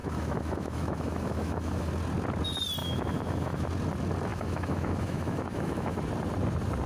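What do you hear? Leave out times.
Two-wheeler ridden along a road: steady engine and wind rush on the microphone, with other traffic passing.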